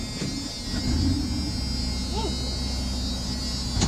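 1997 Ford F350's 5.8-litre gas V8 running at idle, heard from inside the cab. The low engine rumble comes up about a second in and holds steady, with a thin high whine over it that stops abruptly near the end.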